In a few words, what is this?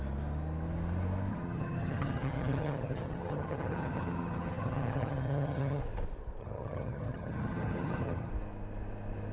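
motorcycle engine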